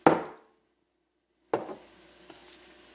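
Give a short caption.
A sharp knock of a glass bottle on the countertop, with a short ring, as garlic cloves are smashed.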